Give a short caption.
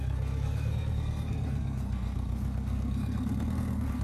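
Turbocharged Honda K24 2.4-litre four-cylinder idling loud and steady.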